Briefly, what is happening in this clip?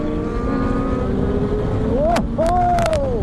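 Superbike engine running hard under acceleration, its pitch climbing slowly.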